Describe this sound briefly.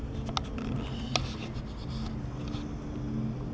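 Two-week-old puppies nursing on their mother: soft scratchy rustling and a few sharp clicks.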